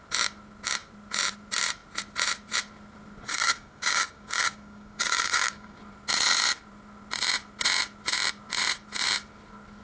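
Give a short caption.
MIG welder laying a string of short stitch welds on thin sheet steel.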